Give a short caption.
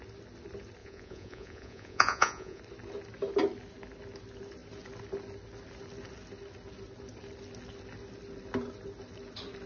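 Broth with fusilli pasta and shredded chicken boiling in an enamel pot as a spoon stirs it, over a steady low hum.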